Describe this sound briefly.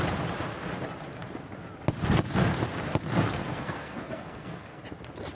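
Aerial fireworks shells bursting in a display.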